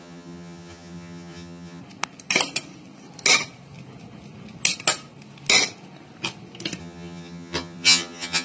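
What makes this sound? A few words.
spoon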